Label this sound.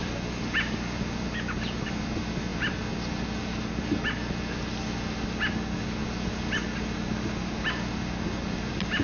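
animal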